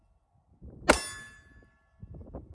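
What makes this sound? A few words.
pistol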